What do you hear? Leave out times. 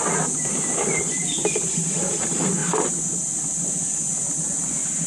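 Steady high-pitched drone of insects, with a couple of light knocks.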